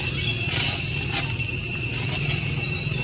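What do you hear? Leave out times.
Steady, unbroken high-pitched insect drone, with a low rumble underneath.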